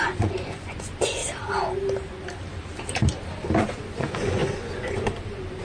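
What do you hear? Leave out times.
A child whispering quietly, with a few faint clicks and mouth noises in between.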